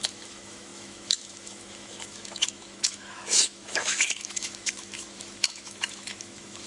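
Close-up wet eating sounds: squelchy clicks as marinated shellfish are lifted out of the sauce with a gloved hand, then a long sucking bite about three seconds in, followed by more wet chewing clicks. A faint steady hum lies underneath.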